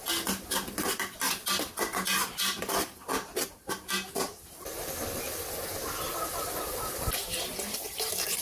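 Minced pork frying in a hot aluminium pot, with a run of sharp crackles and clicks. About halfway through, water goes in and gives a steady rush of pouring and hissing that lasts a few seconds and stops near the end.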